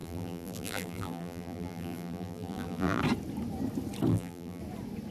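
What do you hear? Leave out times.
Water sloshing around a small wooden boat as a bamboo pole is worked in the water.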